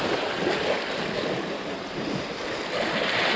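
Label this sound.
sea waves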